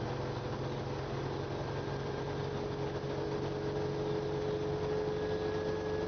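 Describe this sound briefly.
Dodge M37's flathead inline-six running steadily at high revs under load as the truck accelerates from about 46 to 51 mph, heard from inside the open, bare-metal cab.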